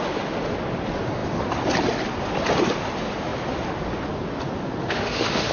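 Small surf waves washing up and draining off the sand in several rushes. Near the end, water splashing as a hooked halibut thrashes in the shallow wash.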